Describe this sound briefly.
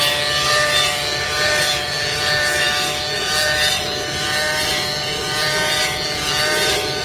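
Outrage Velocity 50 radio-controlled helicopter flying aerobatics: a steady whine with many overtones from its engine and rotor.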